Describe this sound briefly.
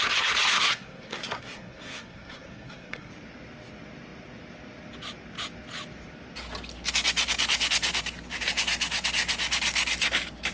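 Hand wet-sanding: wet sandpaper rubbed back and forth over the hard layered body shell of a model snowmobile to smooth its ridges.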